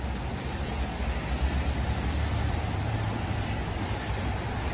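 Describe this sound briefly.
Road traffic on a wet city street.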